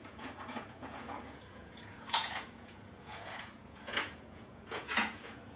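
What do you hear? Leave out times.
Pomfret frying in a pan.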